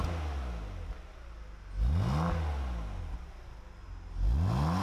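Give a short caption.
BMW E46 325ti Compact's straight-six revved in repeated throttle blips through a dual-tip exhaust whose rear silencer has been opened, cleaned out and refitted.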